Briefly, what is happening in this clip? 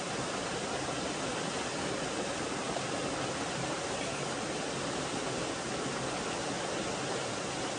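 Small waterfall in a rocky mountain stream, water pouring over boulders into a shallow pool with a steady rush.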